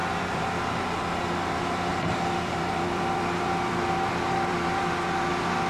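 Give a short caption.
Torsion test rig's drive running steadily as it twists a twin-spring shaft coupling.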